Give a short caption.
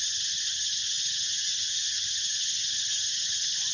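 Steady, high-pitched insect chorus that drones on without a break or change in level.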